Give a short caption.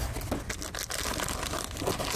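Close-up paper and cardboard handling: a small cardboard film box opened and a folded paper leaflet unfolded, with crinkling, tearing-like rustles and many small irregular clicks and taps.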